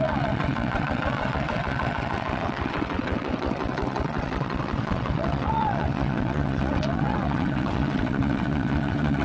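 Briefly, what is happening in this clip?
Several Kubota ZT155 single-cylinder diesel engines on two-wheel power tillers running under load as they haul trailers along a dirt road. Their fast exhaust beats make a rapid, steady chugging.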